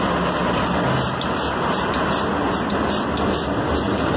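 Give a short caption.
Aerosol spray-paint can being shaken.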